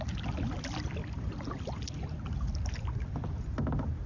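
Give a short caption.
Kayak being paddled: a double-bladed paddle dipping and pulling through the water with irregular splashes, and a few sharp clicks and knocks scattered through it.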